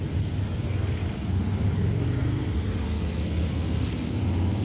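Steady low rumble of motor traffic on a city street, with no single distinct event.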